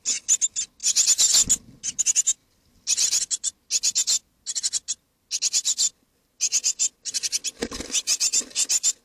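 Tit nestlings begging inside a nest box: rapid, high-pitched calls in bursts with short pauses between. A few low thumps from movement in the box break in, one at the very start and one near the end.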